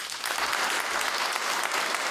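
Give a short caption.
Applause: many people clapping, starting suddenly and holding steady.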